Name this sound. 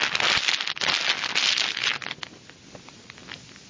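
wind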